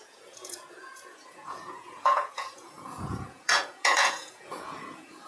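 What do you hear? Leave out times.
A bowl being handled on a stone countertop: a few light knocks and clunks.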